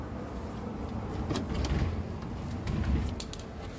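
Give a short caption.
Scattered sharp clicks and knocks from hands working on the door's lock mechanism and wiring in an opened car door, over a steady low rumble.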